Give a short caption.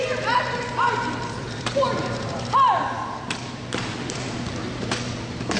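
Exhibition drill rifle being spun, tossed and caught, giving repeated sharp slaps and thuds as the rifle strikes gloved hands and body.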